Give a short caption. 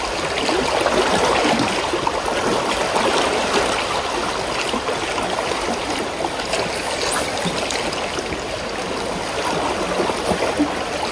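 Small lake waves lapping and splashing against shoreline rocks.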